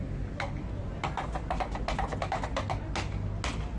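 A quick, irregular run of about a dozen sharp clicks or taps, crowded together in the middle of the stretch, over a faint low background hum.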